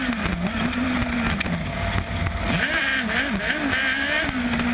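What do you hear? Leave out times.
Kartcross buggy's 600cc Yamaha R6 inline-four motorcycle engine at racing speed, revving up and falling back again and again through gear changes.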